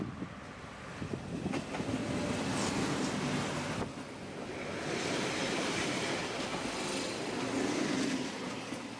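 Silver Fern diesel railcar passing close by: its wheels clicking over the rail joints and the running noise swelling in two loud spells with a brief dip between, then fading as it runs away.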